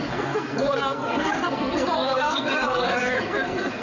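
Chatter of many people talking at once around the tables of a busy dining room, in a large reverberant room.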